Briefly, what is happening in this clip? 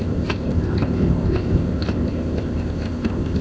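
A person chewing and biting into a sushi roll, with small wet mouth clicks and smacks scattered throughout, over a steady background hum.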